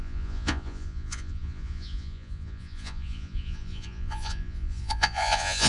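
Aluminium camping pot being handled: scattered light clicks and taps. About five and a half seconds in, the lid is set on with a clink and brief metallic ringing.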